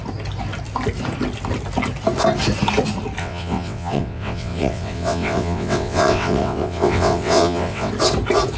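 Cane Corso eating quickly from a stainless steel bowl of liver pasta mixed with dry kibble: wet chewing and smacking with irregular crunches and clicks.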